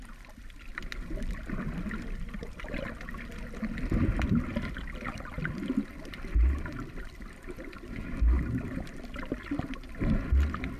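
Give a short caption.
Muffled underwater gurgling and sloshing heard through a submerged camera.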